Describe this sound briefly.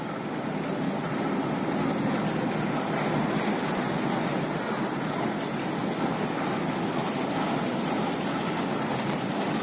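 Steady rushing noise of a passenger train on the move, heard from on board as it pulls out of a station.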